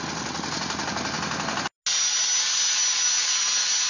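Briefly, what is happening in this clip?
Street noise with traffic.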